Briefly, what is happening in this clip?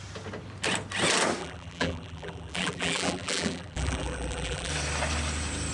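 Sharp clicks and knocks of plastic and metal parts as a pickup's tail light and tailgate are fitted, in clusters. Two stretches of steady low vehicle hum come and go between them.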